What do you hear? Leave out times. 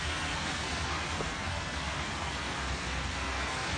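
Steady, loud rushing noise of floodwater pouring down a concrete highway channel, mixed with rain and cars passing on the wet road.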